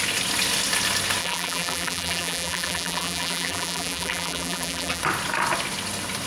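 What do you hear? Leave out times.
Sliced onions going into hot cooking oil in a pot: a sudden loud sizzle as they hit the oil, settling into a steady frying hiss that slowly fades.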